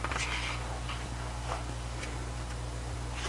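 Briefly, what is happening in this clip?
Pages of a photobook being opened and turned by hand: light scattered ticks and soft paper rustles.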